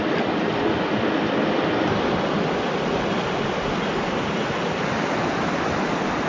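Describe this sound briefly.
Steady rush of river water running over a concrete weir and shallow rocks, an even noise with no breaks.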